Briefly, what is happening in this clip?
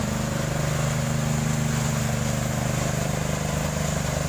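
Ride-on double-rotor power trowel running steadily, its engine turning the trowel blades over a concrete slab as the floor is smoothed.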